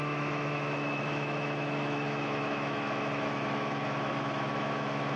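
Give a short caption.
Motorboat engine running at a steady speed and even pitch while towing a water skier.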